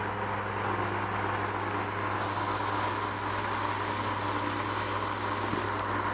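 Powered parachute's engine running steadily, driving its pusher propeller, with a constant low hum and no change in pitch.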